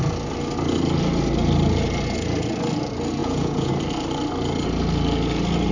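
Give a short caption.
Oreck Orbiter orbital floor machine running steadily, its pad scrubbing across carpet in very-low-moisture carpet cleaning.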